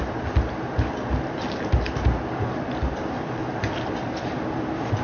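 Hands mixing rice with chana dal on a plate: faint, irregular squishing with a few soft taps and clicks.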